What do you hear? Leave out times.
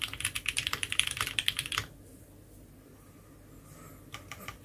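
Typing on a Mode 65 custom mechanical keyboard with lubed H1 switches, a POM plate and GMK keycaps: a steady run of keystrokes.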